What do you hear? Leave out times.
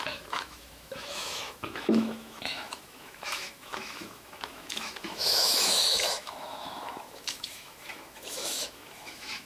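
Close-up eating sounds of people chewing and biting through a meal of rice and chicken fry, with many small clicks and crunches.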